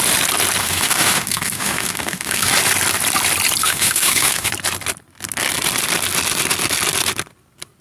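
Table salt poured in a stream from a plastic bag into a bucket of water, with a steady pouring and splashing. The sound breaks off for a moment about four and a half seconds in, resumes, and stops shortly before the end.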